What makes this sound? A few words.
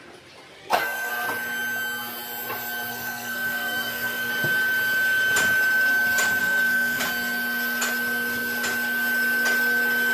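car lift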